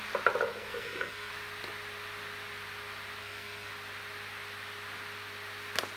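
A few knocks and clunks about half a second in, then a sharp click near the end, as shoes press down on a motorcycle rear sprocket to seat its carrier and new drive rubbers in the wheel hub. A steady hum and hiss runs underneath.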